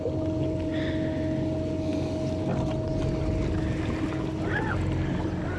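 Bow-mounted electric trolling motor running with a steady hum, as it moves the bass boat back toward the grass line. The hum's higher note drops out about four seconds in.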